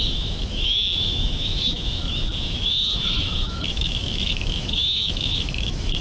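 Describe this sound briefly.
A chorus of small frogs, their short, high chirping calls overlapping without a break, over a soft low rumble.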